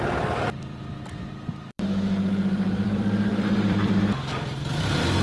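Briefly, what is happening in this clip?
Engines of a Kubota tractor and a Doosan G30E forklift running.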